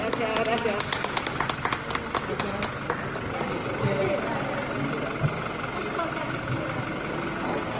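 A few people clapping, sparse separate claps at about five a second, that die away about two and a half seconds in, leaving a low murmur of voices.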